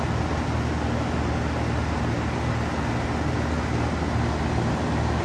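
Carrier outdoor AC condenser unit running, with a second 18-inch fan on top of its fan guard spinning: a steady hum under an even rush of blown air.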